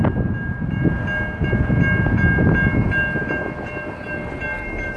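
Railway level-crossing warning bell ringing steadily, set off by a hy-rail pickup truck on the track, over a rumble of wind on the microphone. The sound cuts off suddenly near the end.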